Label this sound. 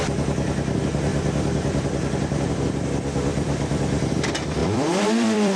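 rally car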